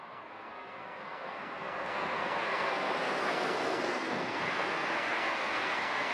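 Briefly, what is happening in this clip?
ICE high-speed electric train passing along the track below.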